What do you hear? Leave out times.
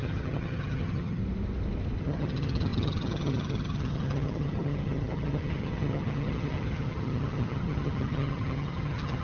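Motorcycle riding at town speed: the engine runs under steady road and wind noise on the bike-mounted microphone.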